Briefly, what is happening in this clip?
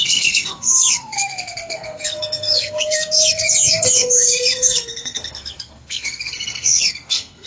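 Caged sanhaço (pipira azul, a Thraupis tanager) singing.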